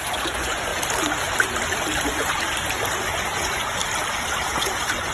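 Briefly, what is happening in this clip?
Shallow woodland creek running, a steady, even sound of flowing water.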